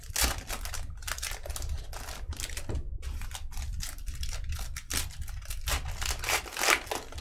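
Foil trading-card pack wrappers being torn open and crinkled by hand: a dense run of irregular crackles, with a brief pause about two and a half seconds in.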